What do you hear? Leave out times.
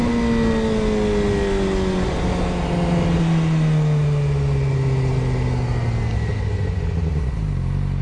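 2023 Suzuki GSX-R600's inline-four engine on the move: its note rises briefly.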